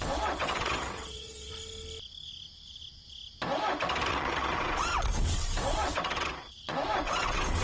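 Tractor engine running, with a strong low rumble that drops away for about a second and a half in the middle and again briefly near the end. A short tone rises and falls once about five seconds in.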